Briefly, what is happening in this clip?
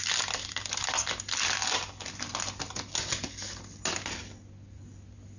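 A 2020 Topps Fire baseball card pack's shiny wrapper being handled and torn open by hand.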